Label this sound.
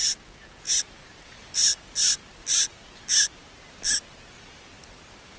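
fishing reel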